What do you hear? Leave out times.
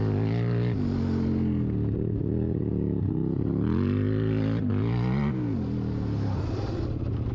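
Engine of a 100-horsepower Power Wheels 4x4 revving hard, its pitch climbing and dropping several times as the throttle is worked.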